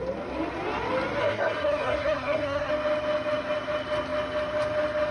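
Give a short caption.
Mori Seiki 15-inch by 32-inch engine lathe starting up.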